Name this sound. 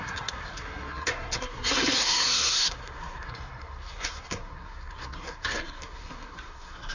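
power drill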